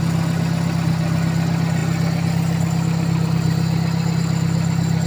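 Toyota Corolla's 2E inline-four engine running steadily with the air-conditioning on while refrigerant is being charged into the system.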